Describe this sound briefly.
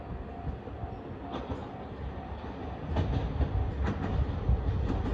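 KiHa 47 diesel railcar approaching.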